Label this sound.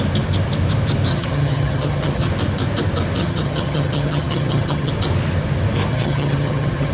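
felting needle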